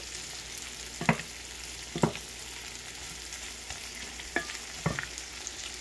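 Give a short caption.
Head-on shrimp frying in butter and garlic in a nonstick pan, a steady sizzle, with a wooden spatula clicking and scraping against the pan at irregular moments as the shrimp are stirred and turned.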